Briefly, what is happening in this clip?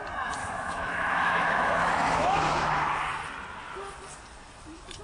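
A vehicle passing on the road.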